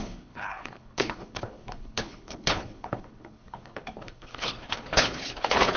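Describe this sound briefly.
Thin sheet metal and plastic sunroof parts clattering, clicking and crinkling as a cut-out sunroof section is pried and pulled from a car roof.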